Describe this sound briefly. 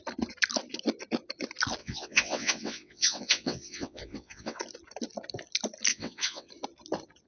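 Close-miked eating of dal and rice: continual wet chewing with crunching, and many small mouth clicks and smacks.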